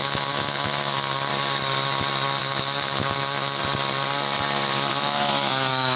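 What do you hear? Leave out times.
Chainsaw cutting through a felled log.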